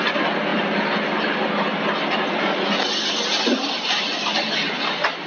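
Steady mechanical din of a running snack-food extrusion production line, its conveyors and machines running together with a low steady hum; the noise shifts in tone a little past the middle.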